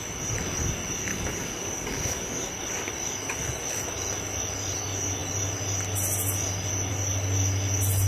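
Crickets chirping in a steady high trill. A low hum rises in the last few seconds.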